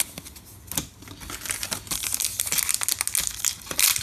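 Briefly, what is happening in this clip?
Trading cards handled with a few light clicks.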